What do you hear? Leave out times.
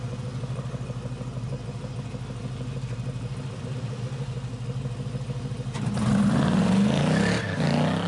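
LS-swapped 6.0 V8 in a 1988 Monte Carlo idling steadily.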